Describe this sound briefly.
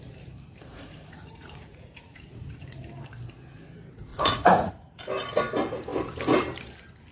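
Water dripping and splashing back into a steel pot as handfuls of wet, boiled safflower greens are squeezed by hand.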